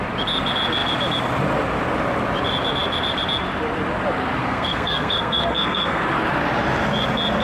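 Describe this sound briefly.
Steady city street traffic noise from passing cars.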